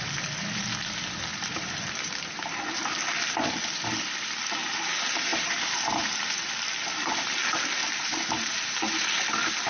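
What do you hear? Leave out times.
Boiled taro root (arbi) pieces sizzling steadily in oil in a pan over low heat, with a spatula stirring them and now and then knocking sharply against the pan.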